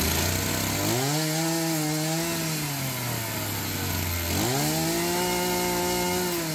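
Maruyama brush cutter's small petrol engine catching on the pull start and idling, then revved twice with the throttle trigger. Each rev rises, holds for a second or two, and drops back to idle.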